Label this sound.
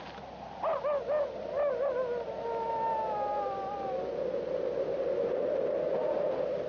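staff, film soundtrack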